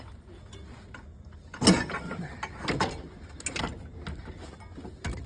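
Metal clanks and clicks of hand tools and parts being worked loose in a car's engine bay, the loudest clank about one and a half seconds in.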